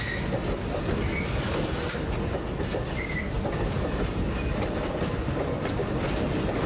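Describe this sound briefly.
Long rake of loaded engineering hopper wagons rolling past at low speed, wheels rumbling and clattering over the rail joints, with some high-pitched wheel squeal.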